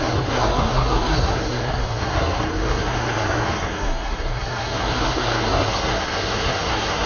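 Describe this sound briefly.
Heavy ocean surf breaking against a rock ledge, a steady rushing crash with spray, swelling louder as each wave hits.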